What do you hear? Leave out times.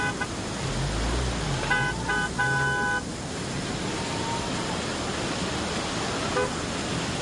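A car horn honking.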